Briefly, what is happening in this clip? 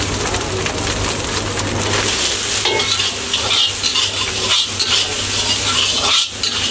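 Chicken fried rice frying in a hot wok: a steady sizzle, with a steel ladle scraping and clinking against the wok again and again as the rice is stirred and tossed.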